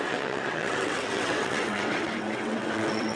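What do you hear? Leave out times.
Canadian Pacific coal train cars rolling past close by: a steady, loud rumble and rattle of steel wheels on the rails.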